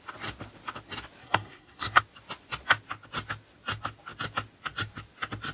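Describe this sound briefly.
A piercing awl punching a row of holes through a stack of 125 g paper held in a bookbinding punch guide.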